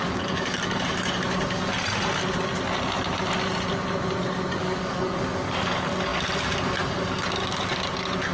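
Surface ski lift running: a steady mechanical hum with scattered clicks and rattles.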